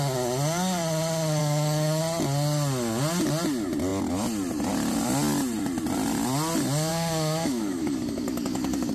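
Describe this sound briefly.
Large Husqvarna two-stroke chainsaw running and cutting into a stump, its engine pitch repeatedly rising and falling as the throttle and load change.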